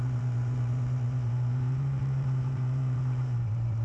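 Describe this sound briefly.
Snowmobile engine running steadily under way, its pitch dipping and rising back several times as the throttle eases and opens.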